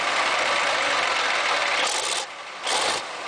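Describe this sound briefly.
Soviet V-2 38-litre V12 diesel engine from a T-34/85 tank, running loud on a test stand.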